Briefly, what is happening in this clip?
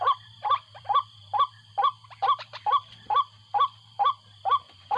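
White-breasted waterhen calls.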